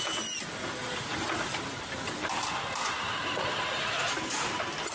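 Automated multi-spindle nut runner whining with steady high tones as it tightens chassis bolts, cutting off suddenly about half a second in. It is followed by scattered clicks and clanks of metal.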